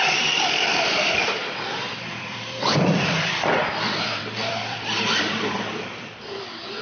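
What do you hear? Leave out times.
Electric radio-controlled monster trucks driving hard: motors whining up and down in pitch as they throttle, with repeated thuds and clatters as the trucks land jumps and bang into ramps and the concrete floor.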